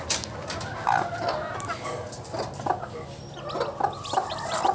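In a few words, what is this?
chicken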